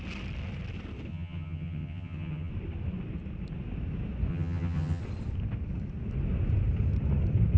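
Low rumble of the Minotaur IV's first-stage solid rocket motor during ascent, growing steadily louder.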